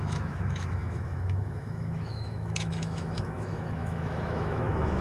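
A steady low mechanical hum, with a few faint metallic clicks of a wrench and screwdriver on a rocker-arm valve-adjuster locknut.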